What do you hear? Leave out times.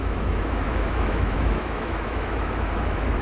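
A ship underway through broken sea ice.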